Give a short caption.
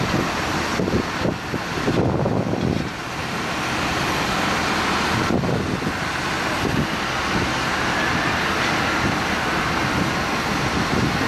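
Boeing 737-800 jet engines running during pushback by a tug: a steady loud hiss and whine with uneven low rumbles.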